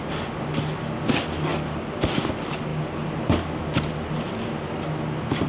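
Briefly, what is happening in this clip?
Hand pruning snips clipping evergreen sprigs: several sharp snips.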